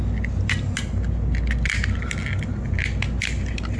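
Sharp plastic clicks and snaps from a Samsung smart remote's case as a pry tool works its snap locks, about half a dozen spread over the few seconds, the loudest about two seconds in.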